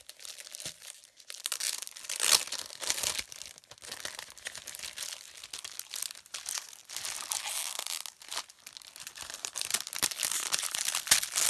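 Clear plastic wrapping on scrapbook paper pads crinkling as the packs are handled, in irregular rustles and crackles, loudest about two and a half seconds in and near the end.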